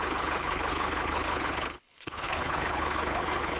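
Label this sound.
tractor engine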